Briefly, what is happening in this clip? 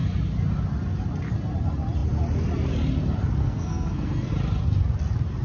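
Busy street ambience: motorbikes and scooters running past under a steady low rumble, with people talking around the stall.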